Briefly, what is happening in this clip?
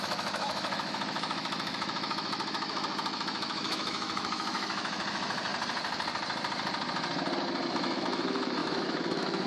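Diesel engine of a QT40-3A movable egg-laying block machine running steadily while the machine moulds concrete zigzag paver blocks.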